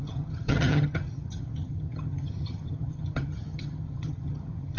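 Close-up eating sounds of someone chewing roast meat: wet chewing and lip smacks with small clicks. A louder burst comes about a second in, and a sharp smack near the end.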